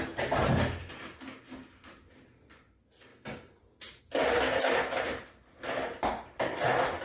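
Steel trap chain, swivel and coil spring clinking and rattling as a swivel is worked onto the end of an inline spring. The clatter comes in spells, with a lull in between.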